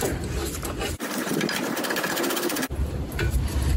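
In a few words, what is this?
bolt tightening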